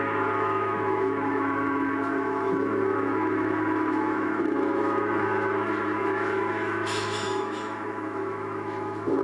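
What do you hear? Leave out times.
Large gong ringing with a dense, sustained wash of overtones, kept going with a soft mallet.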